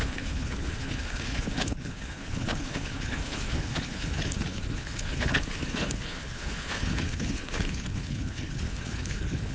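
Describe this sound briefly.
Wind buffeting an action camera's microphone over the rumble of a mountain bike's tyres rolling down a dry dirt trail, with frequent small knocks and rattles from the bike over rough ground.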